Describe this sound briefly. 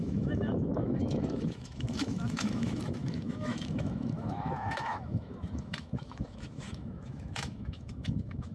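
Footsteps crunching on dry, stony ground with the rustle and snap of brushwood, as sharp clicks over a steady low rumble.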